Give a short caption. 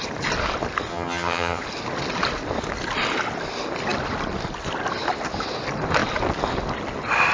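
Water splashing and sloshing as a Perception Pescador Pro 10.0 kayak is paddled, with wind buffeting the microphone.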